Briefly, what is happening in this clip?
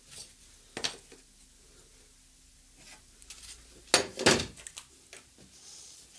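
Hands handling layout tools and small blocks on a workbench: a few light knocks and clatters as pieces are picked up and set down.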